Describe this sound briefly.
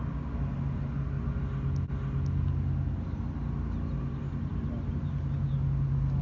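Steady low hum of road traffic.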